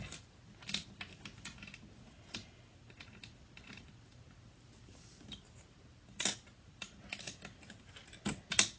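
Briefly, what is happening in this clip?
Plastic LEGO bricks clicking and clattering as pieces are picked up and pressed together on a baseplate, in irregular small clicks with short quiet gaps.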